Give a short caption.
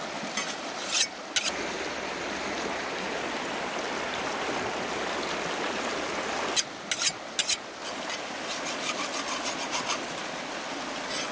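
Shallow river rushing steadily over rocks.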